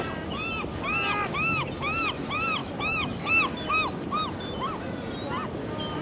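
An animal calling in a series of about a dozen short, clear notes, each rising and falling in pitch, about three a second, growing fainter toward the end.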